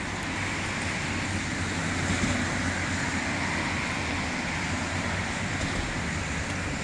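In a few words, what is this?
traffic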